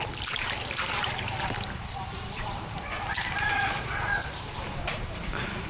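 Footsteps and water sloshing, with scattered clicks, and a chicken calling briefly in the background about three seconds in.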